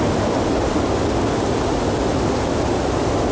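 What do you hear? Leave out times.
Blizzard wind, a steady low rushing noise that holds even without gusts or breaks.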